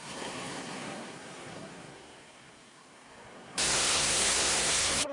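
Soft surf-like hiss swelling and fading, then a sudden loud burst of even static-like white noise for about a second and a half, ending in a quick falling sweep before the sound cuts off to silence.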